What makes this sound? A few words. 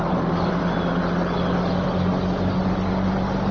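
vehicle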